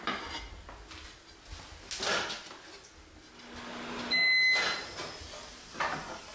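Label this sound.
microwave oven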